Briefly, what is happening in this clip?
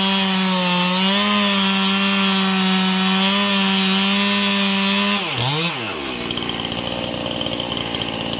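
STIHL MS 271 two-stroke chainsaw running at high throttle, ripping a log lengthwise along the grain.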